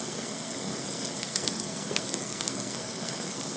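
Oiled corn tortillas sizzling steadily on a hot flattop griddle, with a few faint light ticks.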